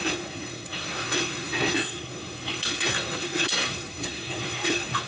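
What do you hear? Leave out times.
Metal spatula scraping cooked rice out of an aluminium pot and onto a steel plate.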